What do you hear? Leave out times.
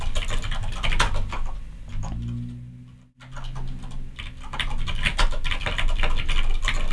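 Typing on a computer keyboard: quick runs of keystrokes.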